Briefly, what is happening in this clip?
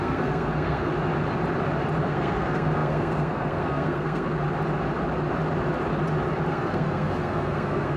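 Steady cabin noise inside a Boeing 717 airliner in flight: an even rush of noise with a steady low hum from its rear-mounted turbofan engines.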